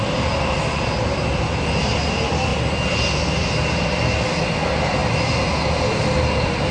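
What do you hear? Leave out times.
Airplane engines running steadily: a constant whine over a broad rumble, level throughout.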